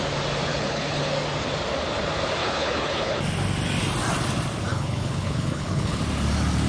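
Steady road traffic with vehicle engines running. The sound changes abruptly a little past halfway, and near the end a louder engine passes close: a motor scooter going by.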